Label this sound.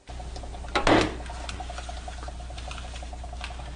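gas ignition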